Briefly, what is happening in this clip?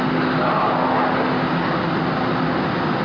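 MBTA Green Line light-rail trains in the station: a loud, steady mechanical hum with a low drone held at one pitch.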